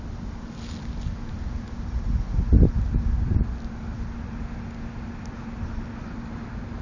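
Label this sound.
footsteps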